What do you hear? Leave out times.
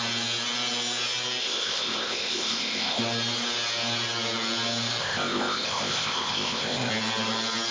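Corded angle grinder with an abrasive cutoff wheel cutting through the steel floor of a pickup bed, running loud and continuously. Its motor pitch sags and recovers as the wheel bites.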